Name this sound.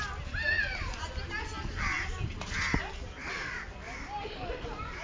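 bird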